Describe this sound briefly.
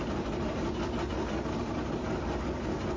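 Dirt late model race car engines running hard on the track, with a continuous engine drone.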